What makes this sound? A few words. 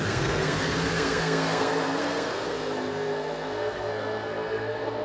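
race car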